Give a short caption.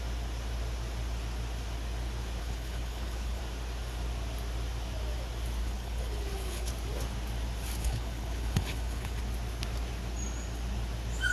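Newborn puppies giving faint squeaks and whimpers.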